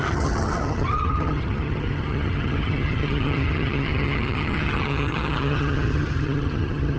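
Wind rumbling on the microphone over street traffic, with a vehicle passing that swells and fades in the middle.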